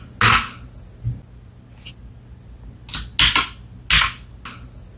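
A few sharp keystrokes on a computer keyboard: two near the start, a pause, then a quick cluster of three and one more, with a few fainter taps in between.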